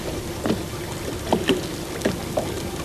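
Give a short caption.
Small waves lapping and slapping against a fishing boat's hull in short, irregular splashes, over a steady low hum.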